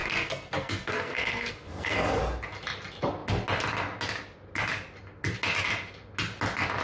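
A run of irregular light taps and clicks, about a dozen spread over several seconds, with a short scraping rustle about one and a half seconds in.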